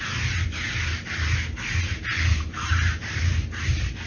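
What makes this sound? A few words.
lint roller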